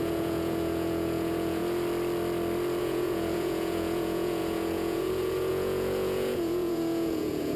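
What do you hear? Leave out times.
Hobby stock dirt-track race car's engine running hard at high revs, picked up close by a bumper-mounted camera.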